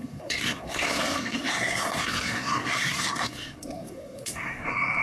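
A metal ladle stirring turmeric into water in an aluminium kadai, scraping and clinking against the pan for about three seconds, then a single sharp clink.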